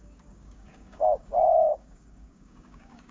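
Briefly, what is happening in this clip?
Doves cooing.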